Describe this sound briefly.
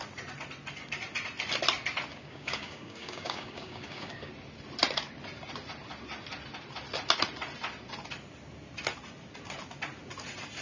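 Irregular light taps and clicks on a hard floor as a tabby cat bats and claws at a toy knife waved at it, with a brief high squeak late on.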